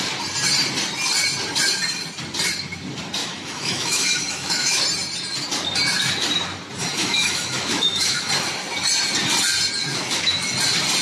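Bobbin cleaning and cutting machine running: a steady mechanical din with constant clattering and clinking and a thin, steady high whine.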